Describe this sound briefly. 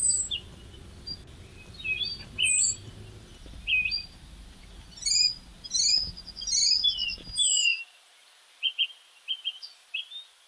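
Birds singing.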